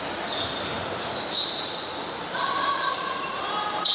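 A basketball bouncing on a hardwood gym court, a few separate thuds, with short high squeaks of sneakers on the floor.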